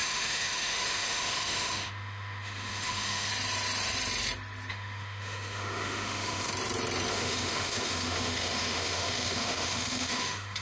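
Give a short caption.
HAIS wood lathe's motor humming steadily while a hand-held gouge cuts the spinning wood spindle, a rough hiss of shavings that breaks off and starts again several times as the tool is lifted from the work.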